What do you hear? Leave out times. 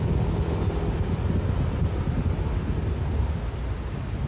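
Wind rumbling on a phone's microphone over a city street's steady background noise, with no voices.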